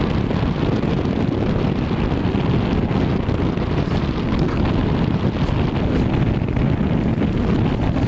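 Steady wind buffeting the microphone, a loud low rumble with no breaks.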